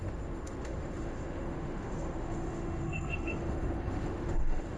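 Camper van engine running at low revs as the van creeps down a steep, rough bank on the brakes. Three short high beeps a little after three seconds in, and a low thump about four and a half seconds in.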